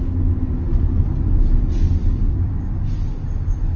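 Steady low road and engine rumble heard inside a moving car's cabin, with a couple of brief hissing swells about two and three seconds in.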